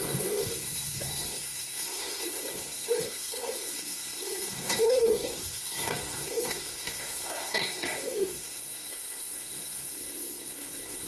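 Dry, unpopped popcorn kernels rattling and sliding in an oil-free nonstick frying pan as the pan is moved on an electric coil burner, over a steady hiss, with scattered squeaks and a few sharp clicks about halfway through. None of the kernels has popped yet.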